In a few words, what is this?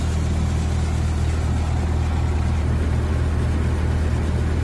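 tractor engine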